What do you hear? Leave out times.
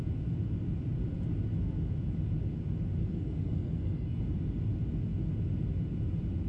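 Steady cabin noise of a Boeing 737-800 descending for landing: a low rumble of airflow and its CFM56-7B turbofan engines heard from inside the cabin, with a few faint, steady high whine tones over it.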